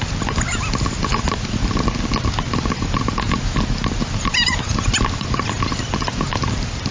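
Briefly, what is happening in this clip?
Quick, rhythmic footsteps crunching on a dirt trail, sped up, over a steady low rumble of wind and handling on a carried camera.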